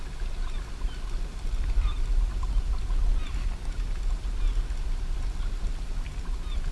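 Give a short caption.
A small boat's motor running steadily under way, with water rushing past the hull.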